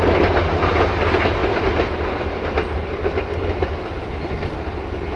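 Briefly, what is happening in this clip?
Diesel-hauled passenger train running past close by, carriage wheels clattering over the rail joints.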